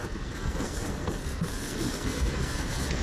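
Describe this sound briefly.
Steady rush of wind and water aboard a J/111 racing sailboat under way, with scattered clicks and knocks from the deck hardware and rigging.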